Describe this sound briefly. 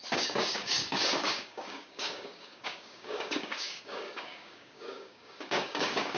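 Boxing gloves landing in quick flurries of punches: sharp slaps and thuds in several bunches, with pauses between.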